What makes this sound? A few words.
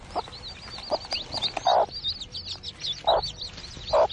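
chicken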